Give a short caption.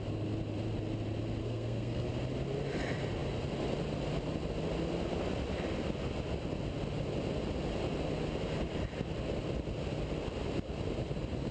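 Subaru WRX STI's turbocharged flat-four engine heard from inside the car on an autocross run, its pitch rising and falling as the driver works the throttle between cones.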